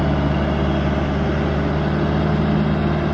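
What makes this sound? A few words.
bulldozer engine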